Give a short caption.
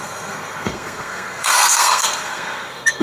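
Hyundai i20 engine cranked on the starter.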